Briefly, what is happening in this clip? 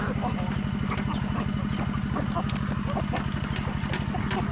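A flock of free-range chickens clucking and calling, with many short calls scattered through the whole stretch. Underneath runs a steady low mechanical hum.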